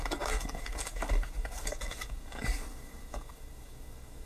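Cardboard hobby box of 2011 Topps Finest football cards being torn open at the lid: a sharp rip about half a second in, more tearing and cardboard rustling around one and three seconds in, then a few light handling clicks.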